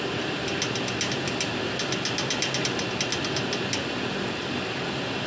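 Twist-on wire connector being screwed onto a splice of ballast wires, giving a quick, uneven run of small ratchet-like clicks for about three seconds, starting about half a second in.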